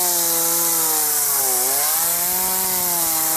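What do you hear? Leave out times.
Kawashima two-stroke chainsaw running at high revs while cutting through a wooden stump, sawdust flying. The engine pitch dips briefly each time the chain bites harder into the wood.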